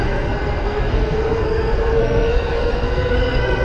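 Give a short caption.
An electric commuter train running and picking up speed: its traction motor whine, a set of tones, climbs slowly and steadily in pitch over a continuous rumble of wheels on the rails, heard from inside the train.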